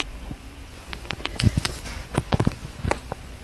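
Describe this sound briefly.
Handling noise of a hand-held phone being moved about: irregular sharp clicks and light taps, a dozen or more, with short gaps between them.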